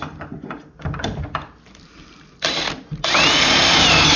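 Cordless drill with a twist bit boring a hole through a wooden door stile: a short burst of the drill about two and a half seconds in, then it runs steadily with a whine as the bit cuts through the wood. Before it starts, a few light knocks.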